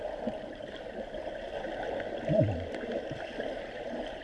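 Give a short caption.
Water gurgling and sloshing steadily, with a few louder swells.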